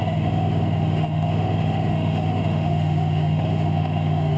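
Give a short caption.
WISSOTA Street Stock race car's V8 engine, heard loud from inside the cockpit, running hard and steady.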